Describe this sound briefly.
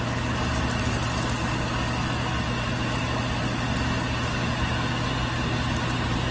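Steady low machine hum of a kitchen stall, over the sizzle of beaten egg frying in a square metal mould on a flat-top griddle, with a few light knocks of a metal spatula.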